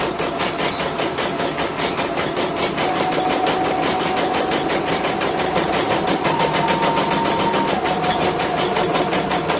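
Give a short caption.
CNY portable computerized embroidery machine stitching a design, its needle running in a fast, even rhythm.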